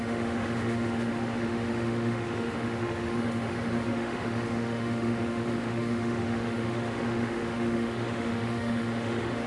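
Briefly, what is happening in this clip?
Steady mechanical hum over an even rushing noise, with no change in pitch or level.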